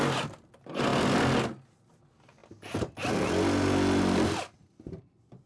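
Reciprocating saw with a Milwaukee Torch blade cutting through plywood subfloor in three bursts, the last one the longest at about a second and a half.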